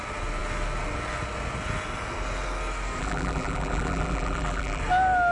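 Zip-line trolley pulleys running along a steel cable, a steady whine over wind noise on the microphone. Near the end a louder whine starts and falls in pitch.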